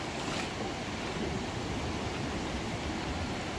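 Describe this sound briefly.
Ocean surf breaking and washing up a flat sandy beach in a steady hiss, with wind on the microphone.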